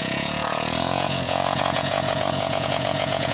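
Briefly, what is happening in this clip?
Royal Enfield Classic 350's single-cylinder engine revving up and down repeatedly as the bike is worked through wet mud.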